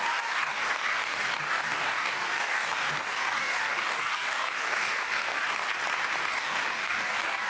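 Large audience in an assembly hall applauding, a dense, steady clapping without a break.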